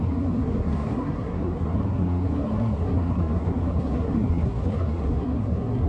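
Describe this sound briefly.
Scania OmniDekka double-decker bus engine running steadily at road speed, heard inside the upper deck, with its note drifting slowly lower.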